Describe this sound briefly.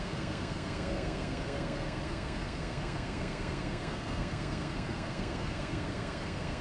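Cabin noise inside a Boeing 777-300ER after takeoff: the steady drone of its GE90 engines and rushing air.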